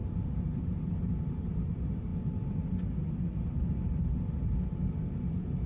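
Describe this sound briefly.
Inside an Airbus A350-900 cabin while the airliner taxis: the steady low rumble of its Rolls-Royce Trent XWB engines at taxi power and the rolling airframe.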